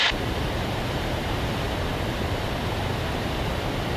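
A radio transmission cuts off just after the start, leaving the steady engine and airflow noise of a Cessna in flight, heard through the headset intercom as an even hiss with a low rumble. It fades out near the end.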